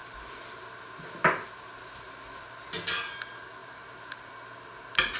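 Metal kitchen tongs clanking against a frying pan as a piece of fried meat is lifted out and set on a wooden board. There are three short clanks: one about one and a half seconds in, a quick double clink a second and a half later, and one more near the end.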